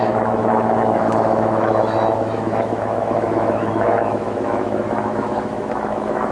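Mi-8-family military helicopter flying low overhead: a steady drone of its turbine engines and main rotor with a constant low hum, easing off slightly toward the end as it moves away.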